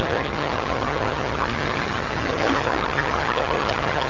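Steady rush of river current flowing past close to the microphone.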